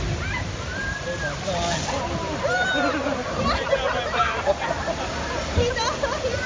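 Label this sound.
flowing water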